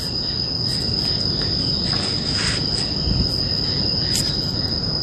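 A steady high-pitched tone held unbroken over faint low background noise.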